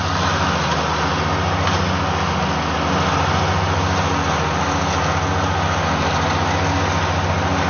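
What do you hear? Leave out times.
A Yanmar SA221 compact tractor's three-cylinder diesel engine runs steadily under load while driving a rear-mounted DM150 rotary mower through tall grass.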